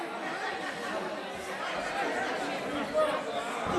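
Wrestling crowd chattering and calling out, many voices overlapping and no single speaker clear, with a short thump near the end.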